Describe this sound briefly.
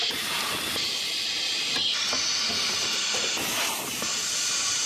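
Rotary pouch-packing machine for kimchi running: a steady high hiss over light, rapid mechanical clicking as its grippers index the pouches round.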